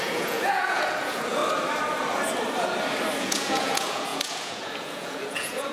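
Indistinct voices of several people talking in a large, echoing sports hall, with a few short knocks in between.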